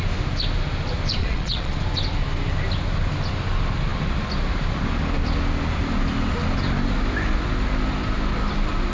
Plaza in front of the station, Traffic Sound, Birds singing
Kaohsiung City, Taiwan